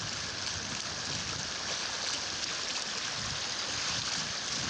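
Floodwater running across a road in a steady rush, with wind rumbling on the microphone.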